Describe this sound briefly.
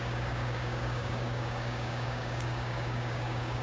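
Steady fan-like hum and hiss of room background noise.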